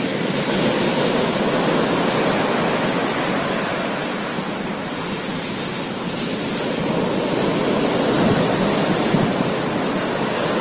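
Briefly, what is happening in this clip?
Ocean surf breaking just offshore and washing up the sand in a continuous rush that swells and eases as each set of waves comes in.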